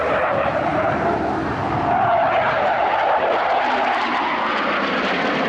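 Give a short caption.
The twin EJ200 turbofan engines of a Eurofighter Typhoon fighter jet in a close display pass.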